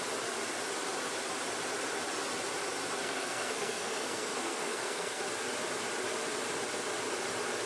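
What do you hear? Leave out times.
Handheld electric hair dryer running steadily, a constant rush of blown air as it dries long hair.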